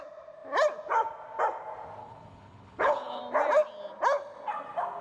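Dogs barking and yipping for attention while another dog is being petted: about ten short, sharp calls with a pause about two seconds in, and a high whine held between the barks.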